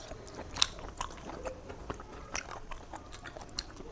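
Close-up chewing and biting of food, with irregular small crunchy clicks.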